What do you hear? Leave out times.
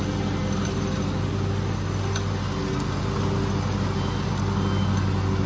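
Lawn mower engine running steadily under load while cutting grass.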